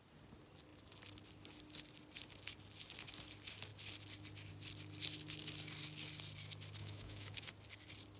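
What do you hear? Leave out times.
Dry wheat spikelets crackling and rustling as they are rubbed and crushed between the fingers over an open palm, dehusking the grain.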